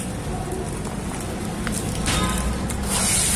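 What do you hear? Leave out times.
Hands sweeping and rubbing dry sand-cement powder across a hard surface: a series of short swishes.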